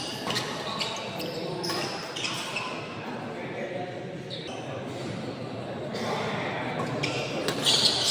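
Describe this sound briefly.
Badminton doubles rally: rackets striking the shuttlecock and players' shoes hitting the court in short sharp knocks, over a constant hubbub of spectators' voices in a large hall.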